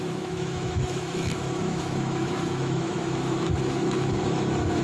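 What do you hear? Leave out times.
Small toy-car DC motor running, its bare spinning shaft pressed against the edge of a phone's back panel to scrub off old adhesive.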